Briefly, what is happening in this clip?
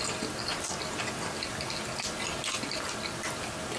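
Close-miked chewing of a soft ham-and-cheese sub sandwich, with scattered wet mouth clicks and smacks.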